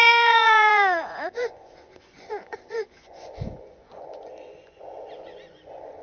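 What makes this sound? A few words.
baby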